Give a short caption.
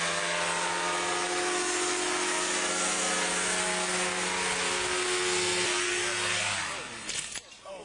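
Homemade powered parachute's engine and propeller running steadily, growing louder as the craft flies in low.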